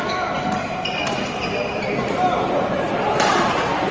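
Badminton rackets striking a shuttlecock in a rally: a few light, sharp cracks, with the loudest hit about three and a half seconds in, echoing in a large sports hall over background chatter from the neighbouring courts.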